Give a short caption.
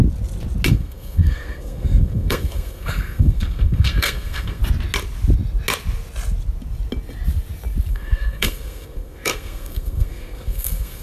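Baseball bat striking a small carved pumpkin, a series of about eight sharp knocks and cracks at irregular intervals as the pumpkin is smashed.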